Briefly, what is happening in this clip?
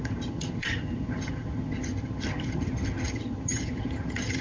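Small metal clicks and clinks of a hex driver and screw being worked into a large-scale RC car's metal brake plate.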